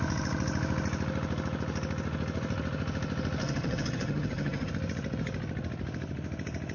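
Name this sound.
tractor engine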